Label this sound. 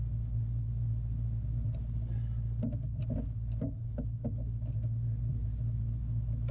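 motor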